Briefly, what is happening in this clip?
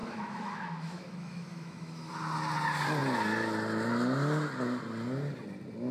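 Rally-prepared Mitsubishi Lancer driven flat out around a tight cone course: the engine revs up and drops back over and over as it accelerates, brakes and changes gear, with the tyres squealing and skidding on the tarmac through the turns.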